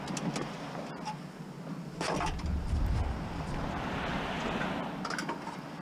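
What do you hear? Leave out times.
A painted scrap-metal post dropped onto the floor of a minivan.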